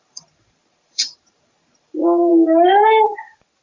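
A brief click, then about a second later one drawn-out pitched vocal sound that rises in pitch near its end.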